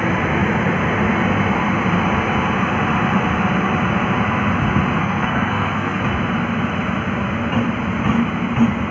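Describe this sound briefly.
Passenger train passing close by, led by two electric locomotives, a WAP-5 and a WAP-7, with a loud steady rumble of wheels on rail.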